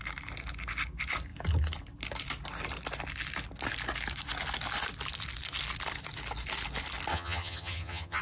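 Clear plastic packaging bags crinkling and rustling as small parts are taken out of a cardboard box, with scattered sharp clicks and scrapes of cardboard being handled.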